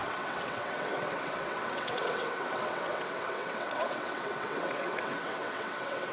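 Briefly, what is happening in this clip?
H0-scale model train running along the layout, its small electric motor and gearing giving a steady high whine, with a few faint clicks from the track; a murmur of voices sits underneath.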